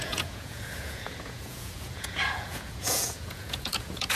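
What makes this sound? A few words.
golf clubs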